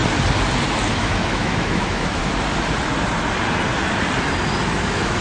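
Road traffic on a wet surface: cars driving through the junction with their tyres running on the soaked tarmac, over a steady noise.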